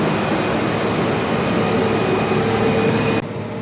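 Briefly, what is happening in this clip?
Claas Lexion 480 combine harvester with a sunflower header running as it harvests, growing steadily louder as it comes closer.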